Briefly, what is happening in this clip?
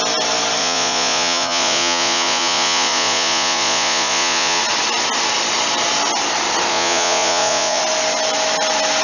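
A small high-intensity micro burner running hot, with a loud, steady rush of flame noise over a few steady hum tones.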